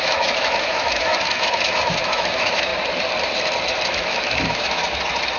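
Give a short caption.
Model train running along the layout track: the steady mechanical running noise of the locomotive and its passenger cars rolling on the rails.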